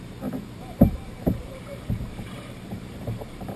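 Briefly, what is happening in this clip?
Kayak being paddled on calm water: soft paddle strokes and water sounds, with several short, dull knocks.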